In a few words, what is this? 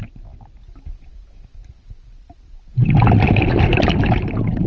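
scuba regulator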